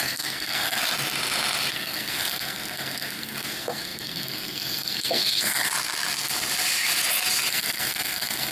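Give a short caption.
Food sizzling gently in a nonstick frying pan, with light clicks of chopsticks and a spatula against the pan as a sausage is rolled up in an egg omelette.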